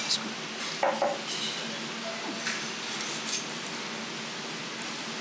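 Table ambience: a steady background hum with a few faint, short clinks of tableware about a third and about halfway through.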